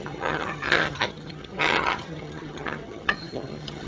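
Metal tuning forks clinking and knocking against each other and the table as they are picked up, over the low chatter of a group of children.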